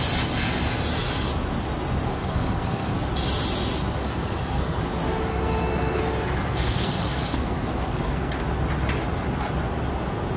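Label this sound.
spray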